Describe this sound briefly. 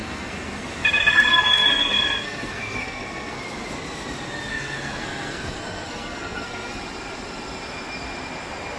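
Two-car Siemens S200 light-rail train arriving and braking to a stop, with steady rumble from the wheels and running gear.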